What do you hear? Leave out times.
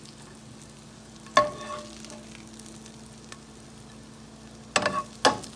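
Brussels sprouts sizzling in a skillet while a spatula scoops them out.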